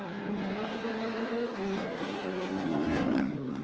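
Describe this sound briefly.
Rally car engines revving hard one after another, the pitch climbing and dropping in steps through gear changes, with a few sharp cracks.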